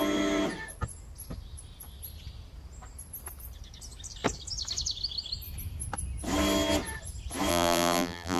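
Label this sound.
pressure washer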